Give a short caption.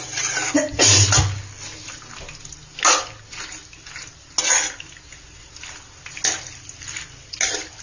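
Metal spoon stirring macaroni in a steel kadai, with irregular scrapes and clinks against the pan.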